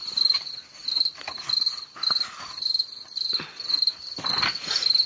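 Crickets chirping: a high, even chirp repeating about every half second, with a few faint rustles a little after three and about four seconds in.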